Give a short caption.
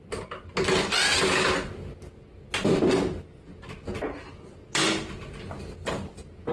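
Clattering and knocking of the microwave's metal and plastic parts being handled and lifted loose, in four separate bursts.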